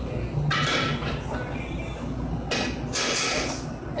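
Spatula stirring butter in a metal frying pan, in two bursts of scraping about two seconds apart.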